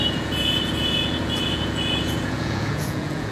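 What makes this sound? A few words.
locomotive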